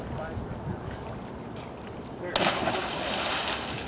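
River water splashing close by: a sudden sharp splash about two and a half seconds in, followed by a second or so of spraying, sloshing water noise.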